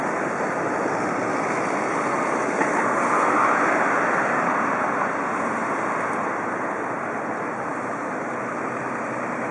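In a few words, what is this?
ambient noise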